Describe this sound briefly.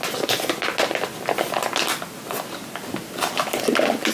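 Plastic blister packaging crinkling and crackling in faint, irregular clicks as it is worked open by hand.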